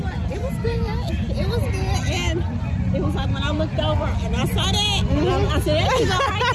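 Several women's voices chatting over one another, with laughter near the end, over a steady low rumble.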